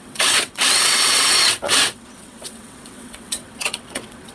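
Power drill with a hex nut-driver driving a self-drilling sheet metal screw, whose drill-bit tip cuts its own hole through two layers of sheet metal. There is a short burst, then about a second and a half of steady running with a motor whine, then one brief last burst; a few light clicks follow near the end.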